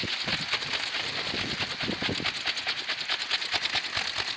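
Kolecer, a Sundanese wooden wind propeller on a tall bamboo pole, spinning in the wind with a rapid, even pulsing whir. This is the rumbling blade sound its owners liken to thunder.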